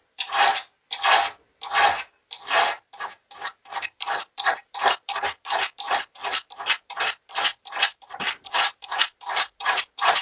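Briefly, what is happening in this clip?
Hand file rasping back and forth across a steel hammer head held in a vise, one stroke after another.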